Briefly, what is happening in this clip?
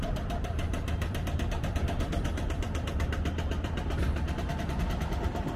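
Road traffic: cars and trucks running past with a steady low rumble.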